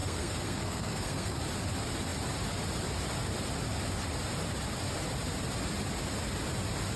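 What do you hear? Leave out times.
Tibumana Waterfall plunging into its pool: a steady, even rush of falling water.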